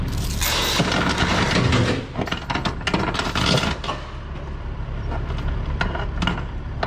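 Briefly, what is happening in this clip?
Steel transport chains clanking and rattling as they are handled and thrown over a flatbed load of steel beams. Scattered single clinks come first.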